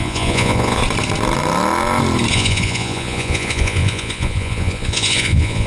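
A race car engine running, revving up and dropping back about one and a half seconds in, with a clatter and a single low thump near the end.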